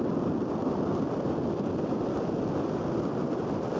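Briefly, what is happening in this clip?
Wind buffeting the camera's microphone, a loud steady noise with no distinct pitch.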